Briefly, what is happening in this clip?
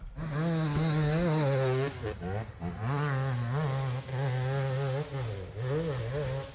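Enduro dirt bike engine revving hard on a steep hill climb, the pitch rising and falling with the throttle.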